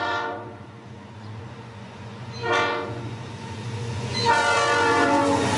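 Diesel freight locomotive's air horn sounding for a grade crossing: a blast at the start, a short one about two and a half seconds in, and a longer one from about four seconds in, over the steady low rumble of the engine. The noise of the locomotive and its cars rolling past the crossing builds near the end.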